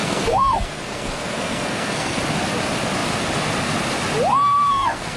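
Rushing river water, a loud steady wash. Two short high calls rise and fall in pitch over it, about half a second in and again near the end.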